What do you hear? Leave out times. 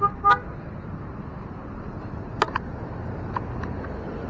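Steady road and traffic noise heard from a moving bicycle, with sharp clicks and rattles from the bike over bumps.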